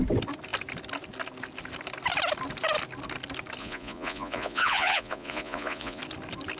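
Filleting knife slicing along a mackerel's backbone on a plastic cutting board: soft scraping and small crackling clicks as the blade cuts over the bones, with two louder scraping strokes about two and four and a half seconds in.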